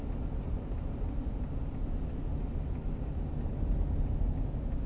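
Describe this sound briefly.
Road and engine noise from inside a conversion van cruising on a highway.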